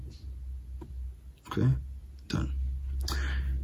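A man's voice says "okay, done" briefly. Before it there are faint small clicks over a low steady hum.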